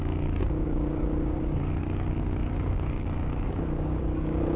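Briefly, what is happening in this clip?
Royal Enfield Interceptor's 865cc big-bore parallel-twin running through high-flow headers and mufflers under way, its note sliding up and down with several abrupt jumps in pitch.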